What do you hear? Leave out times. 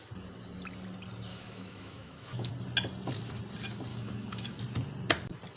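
Hands mixing wheat flour with water and kneading it into dough in a terracotta bowl: faint wet working sounds.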